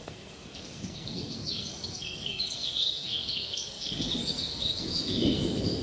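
Small birds chirping and twittering in quick overlapping notes, over soft footsteps and rustling of people walking through dry grass and bracken, heavier in the second half.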